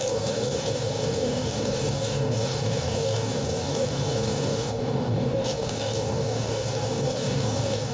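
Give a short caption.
Stick-welding (SMAW) arc from a 6011 electrode burning on steel plate: a steady crackling sizzle with a spatter of pops.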